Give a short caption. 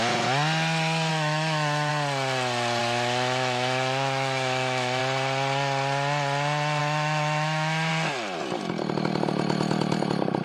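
Vintage Husqvarna two-stroke chainsaw with a 28-inch Sugihara bar and .404 chain, running at high revs while cutting through a log.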